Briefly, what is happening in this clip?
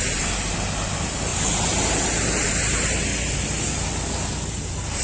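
Beach ambience: small waves washing onto the sand, with wind rumbling on the microphone.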